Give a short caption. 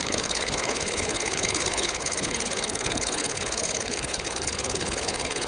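Steady engine noise from 1/14-scale RC trucks and construction machines running, continuous and even throughout.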